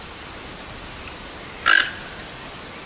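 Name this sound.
toucan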